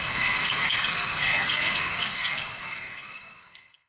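Crickets chirping at night: a steady high trill with regular chirps. It fades out about three seconds in.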